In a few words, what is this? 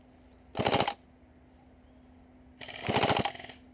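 airsoft gun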